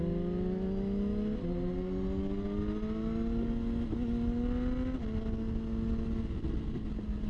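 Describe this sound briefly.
Suzuki GSX-R1000's inline-four engine heard from the rider's seat, pulling away and revving up through two upshifts.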